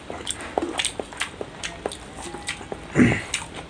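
Close-up eating sounds: wet chewing and lip smacks as two people eat rice and boiled chicken with their hands, in a string of short irregular clicks. A louder brief mouth sound comes a little after three seconds in.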